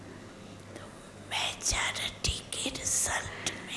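A faint steady low hum, then from about a second and a half in a voice whispering breathy, unvoiced syllables into a microphone, with small mouth clicks.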